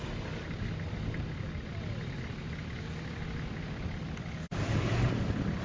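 Four-wheel-drive vehicle's engine running as it climbs a rough scrub track, with wind on the microphone. The sound drops out for an instant a little under four and a half seconds in, then comes back a little louder.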